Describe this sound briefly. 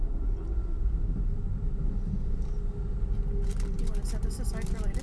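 Steady low rumble of an Amtrak Empire Builder passenger car running on the rails, heard from inside the car, with scattered clicks and rattles.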